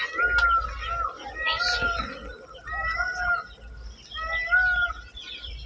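Animal calls: short, level-pitched notes that repeat about once a second, with a sharp click about half a second in.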